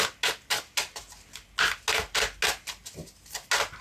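A deck of tarot cards being shuffled by hand: the cards slap and riffle against each other in a quick, uneven run of soft clicks, three or four a second, with a brief pause about halfway through.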